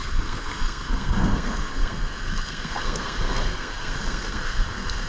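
Small surf waves washing against shoreline rocks, a steady wash of water noise.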